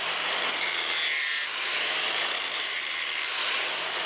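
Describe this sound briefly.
DeWalt angle grinder with a 1/8-inch hard grinding wheel grinding steel plate, a steady gritty rasp with a motor whine, as it strips mill scale and bevels a flame-cut edge. The sound dips briefly a few times as the wheel comes off the steel to be repositioned.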